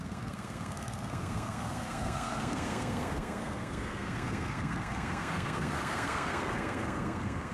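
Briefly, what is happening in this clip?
Road traffic: cars passing close by.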